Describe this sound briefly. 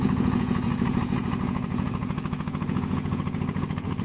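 Công nông farm truck's single-cylinder diesel engine idling steadily.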